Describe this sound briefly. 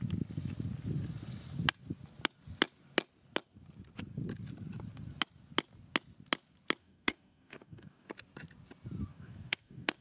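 Hand tool chipping into hard, stony soil to free a buried crystal.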